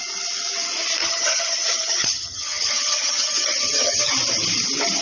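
Chopped onion sizzling in hot oil in a kadhai while being stirred with a spatula: a soft, steady sizzle with light scraping taps, and one sharp tap on the pan about two seconds in.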